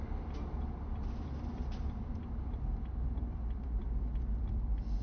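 Steady low rumble of wind, engine and road noise inside a BMW Z4 roadster driving along with its roof down, the wind buffeting the microphone.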